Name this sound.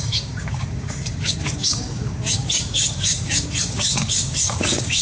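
animal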